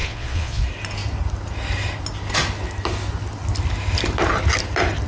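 Kitchen handling noise around a metal cooking pan: a few scattered light clicks and knocks, the last two about a second in from the end, over a low steady rumble.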